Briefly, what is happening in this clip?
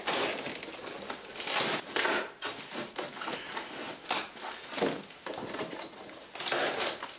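Cardboard packing being forced, scraped and crumpled out of a shipping crate: loud, irregular rustling and scraping.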